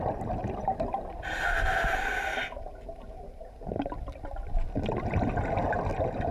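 Diver breathing underwater through a scuba regulator: one loud rush of exhaled bubbles about one and a half seconds in, with a lower murmur of breathing and water around it.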